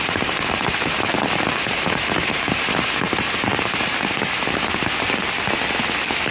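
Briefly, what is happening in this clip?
Heavy rain falling on a pond's surface and the leaves along its bank: a steady hiss thick with many separate drop hits close by.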